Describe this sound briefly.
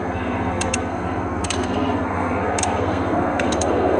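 Scattered sharp metallic clicks of a 3/8-drive ratchet and socket working a nut on an alternator, over a steady low hum.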